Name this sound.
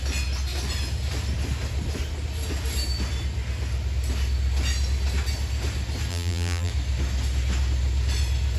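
freight train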